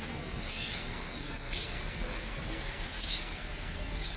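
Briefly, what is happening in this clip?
White-rumped shamas (murai batu) calling with many short, sharp, high-pitched chirps, irregularly spaced and at times coming in quick runs.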